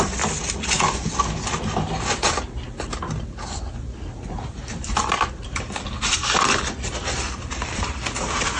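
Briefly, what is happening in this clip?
A puppy chewing and tearing at a cardboard toilet paper tube to get at a treat inside: irregular crackling, ripping and clicking of cardboard.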